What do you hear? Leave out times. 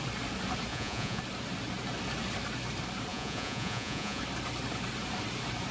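Diesel engine of a small rice combine harvester running steadily as it cuts rice, heard close up from the operator's seat.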